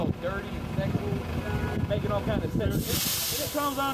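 Voices talking on a city sidewalk, with a sharp burst of hissing air lasting about a second near the end.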